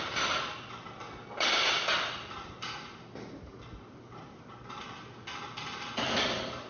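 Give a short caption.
Gym weights clanking: about five separate sharp knocks of barbell and plates that ring out briefly.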